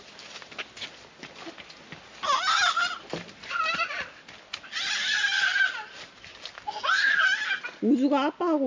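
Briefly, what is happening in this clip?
A toddler's high-pitched squeals and shouts in four short bursts, with faint footsteps on a leaf-strewn dirt path before them.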